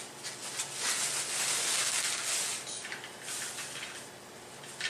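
Clear plastic wrap and cellophane crinkling and rustling as hands pull at it on a wrapped wheel, loudest from about a second to three seconds in, then softer.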